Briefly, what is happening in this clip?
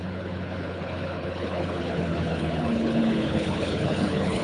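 A motor vehicle's engine approaching, growing steadily louder.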